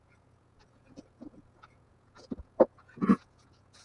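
A few short knocks and clunks from plywood cabinet parts being handled, the two loudest close together about three seconds in, after a quiet stretch of room tone.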